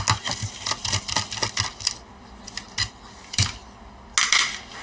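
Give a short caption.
A small screwdriver and tweezers working on an open laptop's screws, metal brackets and plastic parts.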